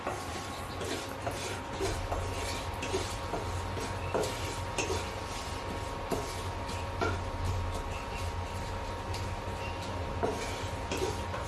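Nylon spatula stirring whole spices in oil in a non-stick kadai, scraping and tapping irregularly against the pan, with a few sharper knocks. A faint steady whine and hum from the induction cooktop runs underneath.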